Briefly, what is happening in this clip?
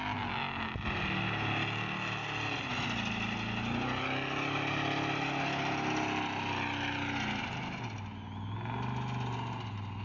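Holden Commodore ute doing a burnout: the engine is held at high revs, rising and falling, while the rear tyres spin and screech on the pad.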